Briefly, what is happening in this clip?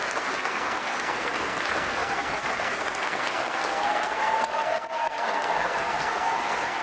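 A large audience applauding steadily at the close of a violin and orchestra performance.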